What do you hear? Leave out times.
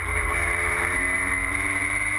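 Puch Maxi moped's small single-cylinder two-stroke engine running under way.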